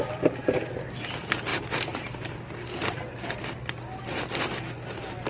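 Plastic wrapping and satin ribbon of a flower bouquet rustling and crinkling as they are handled, in irregular short crackles.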